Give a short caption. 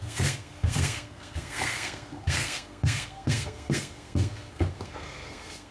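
Fingers scraping and picking at melted plastic stuck to a hob.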